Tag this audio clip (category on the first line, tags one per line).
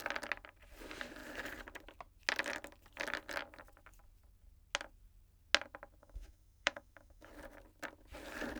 Sound effects > Objects / House appliances
cooking
nuts
slice
food